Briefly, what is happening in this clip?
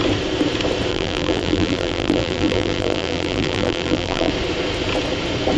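Bambu Lab A1 3D printer at work, its stepper motors and fans sped up tenfold into a steady, rapidly fluttering mechanical chatter.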